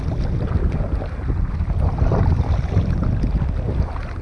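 Wind buffeting the microphone, loud and low, over choppy water, with the splashes of a kayak paddle dipping in and lifting out.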